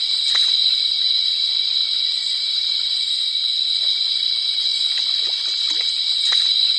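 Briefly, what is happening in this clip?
Steady high-pitched chorus of night-calling insects, with a few faint short chirps over it.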